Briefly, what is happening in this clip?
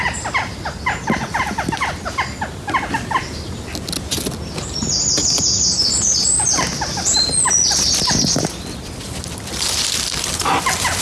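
A songbird singing a run of high, thin notes at stepping pitches, over footsteps rustling and crackling through ivy and leaf litter.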